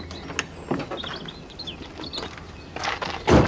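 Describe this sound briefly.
Small hatchback car.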